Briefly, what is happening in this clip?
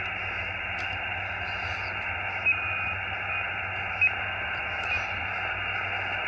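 Xiegu X6100 HF/50 MHz transceiver's receiver hissing with static in USB as its dial is tuned, with several brief whistles as it passes across birdies, the spurious signals the radio generates itself at full RF gain.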